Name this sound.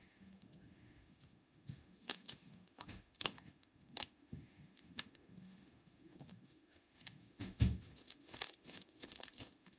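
slime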